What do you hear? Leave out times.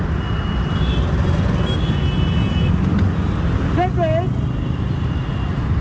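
Road traffic at a busy city intersection: car, scooter and motorcycle engines running and passing in a steady rumble. Short high-pitched tones come and go over it.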